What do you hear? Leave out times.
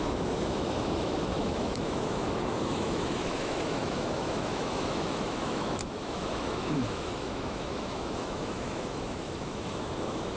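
Ocean surf breaking and washing over the sand around the wader, with wind buffeting the microphone.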